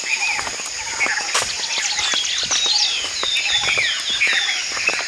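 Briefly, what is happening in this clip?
Night chorus outdoors.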